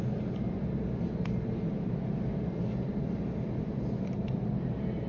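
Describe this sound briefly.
Steady low droning hum, with a few faint light clicks of trading cards being handled and flipped.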